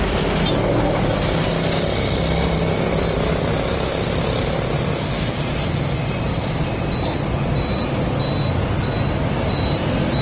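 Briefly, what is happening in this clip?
Steady road traffic: motorbikes and cars running past on a wet road, a continuous rumble and tyre hiss.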